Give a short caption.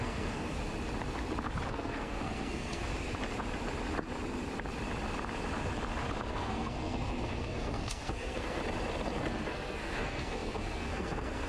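Ride noise of an electric mountain bike on a woodland dirt trail: a steady rush of tyres rolling over dirt with wind buffeting the microphone.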